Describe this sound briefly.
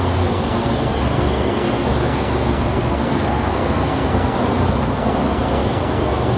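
Iwata LDX gravity-feed spray gun at about 20 PSI hissing as it sprays sealer, over the steady running of the spray booth's ventilation fans. The gun's high hiss comes and goes with each pass and trigger pull.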